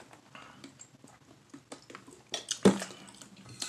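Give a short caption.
A person eating: chewing and swallowing mouthfuls of sandwich, with scattered sharp clicks and knocks from handling a plastic drink bottle and taking a drink.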